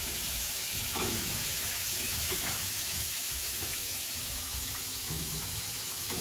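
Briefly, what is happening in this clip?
Floured shrimp sizzling as they deep-fry in a pan of hot oil, a steady hiss throughout. A few light knocks mark the wire strainer and tongs working in the pan as the cooked shrimp are lifted out.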